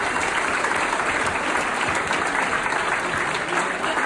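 Banquet audience applauding: many people clapping together, steady throughout.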